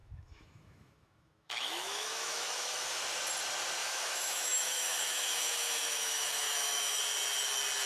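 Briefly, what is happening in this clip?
Corded angle grinder with a cutoff disc starting up and cutting through a metal plate clamped in a vise.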